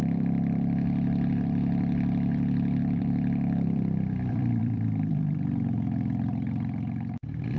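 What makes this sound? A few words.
car exhaust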